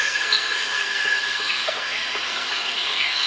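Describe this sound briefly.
Outdoor wildlife ambience: many small birds chirping over a steady high drone.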